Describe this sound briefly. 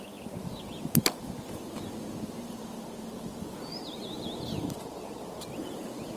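Spinning rod and reel being handled while casting and retrieving a lure: a few sharp clicks and knocks.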